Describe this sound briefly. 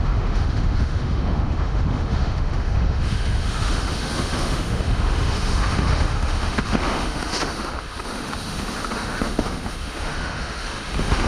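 Mountain bike ridden fast downhill on a dirt trail: wind rushing over the on-bike microphone, tyres running on dirt, and the bike rattling with sharp knocks over bumps and roots.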